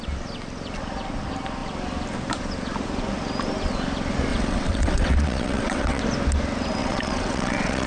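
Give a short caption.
Water sloshing and gurgling around a person wading and diving in shallow backwater, with low rumbling and a few sharp splashes and ticks.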